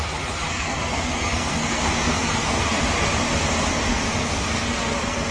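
Real Odakyu 2000 series electric train running, a steady rumble of wheels and motors on the rails.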